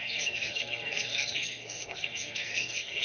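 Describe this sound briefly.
Caged budgerigars chattering without a break: dense, overlapping chirps and squeaky warbles.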